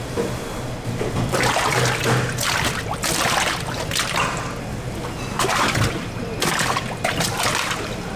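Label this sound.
water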